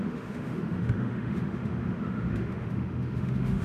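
Steady low background hum, with a few faint clicks from a plastic connector and cable being handled.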